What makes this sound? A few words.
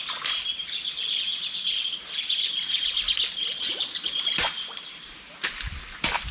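bird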